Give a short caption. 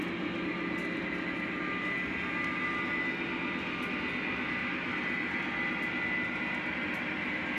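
Lionel O-gauge model freight train rolling steadily along three-rail track: a continuous rumble of wheels with a steady hum.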